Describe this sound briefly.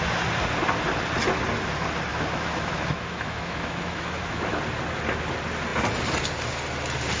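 Heavy rain falling on a KATO excavator, a steady hiss across the whole sound, with the machine's diesel engine running underneath as a constant low hum.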